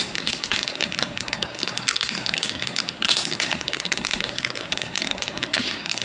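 Wood campfire crackling, with many sharp, irregular pops.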